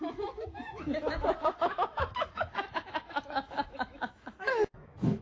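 A person laughing hard in a fast, steady run of ha-ha bursts, about five a second, that cuts off suddenly near the end.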